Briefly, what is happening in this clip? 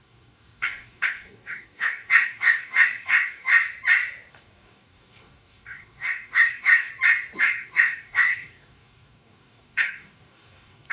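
Friction turkey call worked by hand to imitate the plain yelp of a wild turkey hen.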